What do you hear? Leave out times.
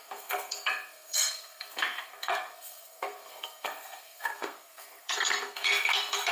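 Metal hand tools and parts clinking and knocking in short, irregular taps as bolts on a motorcycle exhaust are worked loose with sockets and wrenches.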